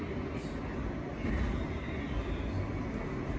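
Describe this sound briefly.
R142A subway car heard from inside while running between stations: a steady rumble of wheels on rail, broken by several sharp knocks of wheels passing rail joints.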